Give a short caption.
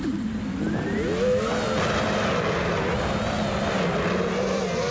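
Nazgul Evoque 5 FPV quadcopter's brushless motors and propellers whining, their pitch gliding up and down with the throttle as it turns, over a steady lower hum.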